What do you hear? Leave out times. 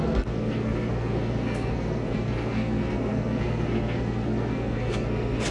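Steady mechanical hum of a window air conditioner running.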